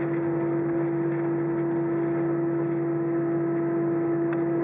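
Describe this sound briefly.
Airbus A319's jet engines at taxi power, heard inside the cabin over the wing: a steady hum with one strong droning tone as the airliner taxis and lines up on the runway.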